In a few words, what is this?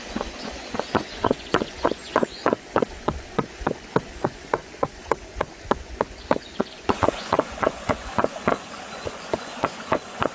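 meat cleaver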